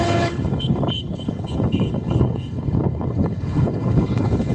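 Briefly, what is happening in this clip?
Moving bus's engine and road noise, heard from inside the bus.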